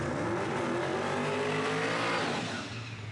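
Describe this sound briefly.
Twin-turbo V8 of an outlaw radial drag-racing Mustang at full throttle, its pitch rising and falling through gear changes as it passes.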